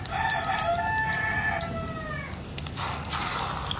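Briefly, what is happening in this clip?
Egg-coated bread rolls frying in hot oil in an aluminium pan.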